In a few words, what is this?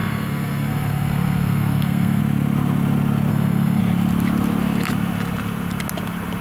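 helicopter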